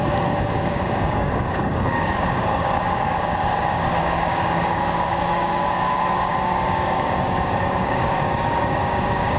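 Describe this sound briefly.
Kawasaki Zephyr's air-cooled inline-four engine running at cruising revs on the move, its note drifting gently up and down, over a constant rush of wind and road noise.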